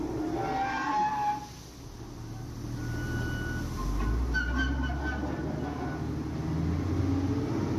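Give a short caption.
Wheel loader's diesel engine working under load, its low drone rising and falling as the machine drives and lifts its bucket to tip stone into a batching plant hopper, with a few sharp knocks along the way.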